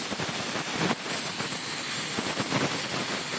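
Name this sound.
torch flame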